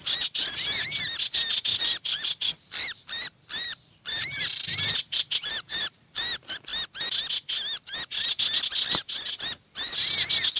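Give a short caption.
Bird-lure call track for small birds: common iora harsh chattering, olive-backed sunbird noisy calls and black-naped monarch distress ('pinched') calls layered into a dense, continuous chorus of high chirps and rattles.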